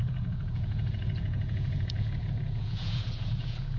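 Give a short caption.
A boat's outboard motor running steadily, a low even rumble, with faint hissing coming and going higher up.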